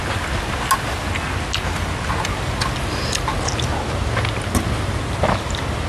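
Eating sounds at a tabletop grill: scattered soft, irregular clicks and ticks, with two sharper clicks about a second and a half and one and a half seconds in, over a low steady hum.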